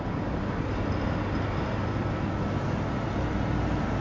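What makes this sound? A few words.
machinery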